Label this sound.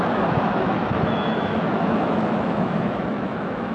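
crowd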